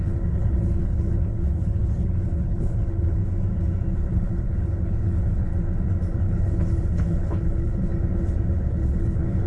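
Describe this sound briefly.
Heavy truck's diesel engine running steadily at an even speed, with a constant low rumble from the tyres on a snow-packed road.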